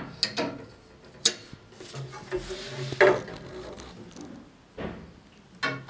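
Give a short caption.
Black metal frame parts of an IKEA FREDDE desk being fitted together by hand, a crossbar being slotted into the side frame of the upper shelf. The parts give a series of irregular sharp metallic clinks and knocks.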